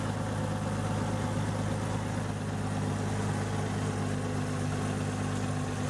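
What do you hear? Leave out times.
2008 Nissan Maxima's 3.5-litre V6 engine idling steadily, heard up close with the hood open.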